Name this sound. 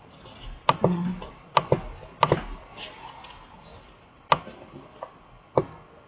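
clicking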